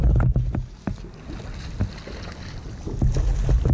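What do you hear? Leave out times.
Gusty wind buffeting the microphone as a low rumble that surges and eases, with scattered small clicks and knocks of fishing tackle being handled on a kayak.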